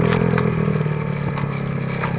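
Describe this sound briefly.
A 50cc pit bike engine being ridden hard on a dirt track, its pitch rising and falling with throttle and shifting.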